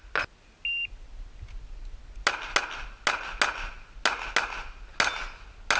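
A competition shot timer gives one short beep to start the stage. About a second and a half later a handgun fires eight shots, mostly in quick pairs, as the shooter works through the targets. A single sharp knock comes just before the beep.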